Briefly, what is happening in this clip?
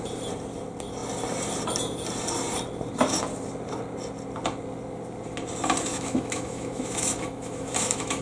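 Electrical wires and twine being pulled by hand through a telescoping pole saw's tube: faint rubbing and scraping with scattered light clicks.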